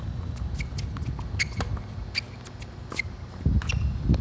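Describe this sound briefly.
Tennis ball struck back and forth in a rally on a hard court.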